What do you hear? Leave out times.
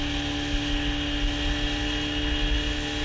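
Boat's outboard motor running steadily at speed, a constant drone, with wind gusting on the microphone as the boat races along.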